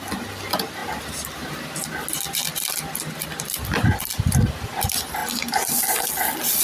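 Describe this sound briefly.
Foil One Piece trading card booster pack and cards handled by hand, crinkling and clicking in quick irregular bursts.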